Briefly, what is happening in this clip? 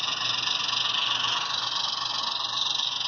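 Model train running on layout track: a steady rolling clatter of small wheels over rail joints, with a motor whine that rises and falls as the train passes.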